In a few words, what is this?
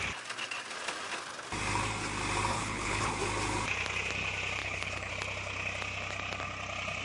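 engine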